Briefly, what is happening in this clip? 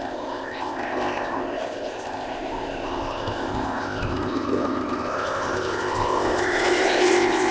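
RC Spacewalker model floatplane's engine and propeller droning in flight, the pitch sliding up and down as it manoeuvres and passes.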